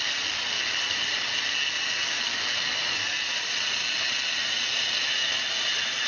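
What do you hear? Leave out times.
Angle grinder with a cutting disc cutting into the steel casing of a fridge compressor: a steady high-pitched whine that runs on continuously, with a few brief dips as the disc's load eases.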